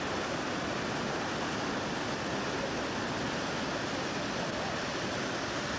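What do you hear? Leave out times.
The Cleddau River's white water rushing and churning through a narrow rock gorge, a steady, unbroken rush.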